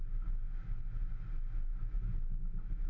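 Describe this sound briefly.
Four-wheel-drive vehicle driving along a dirt track, heard from a camera on its bullbar.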